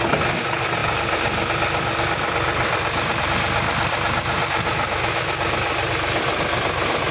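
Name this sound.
tractor engine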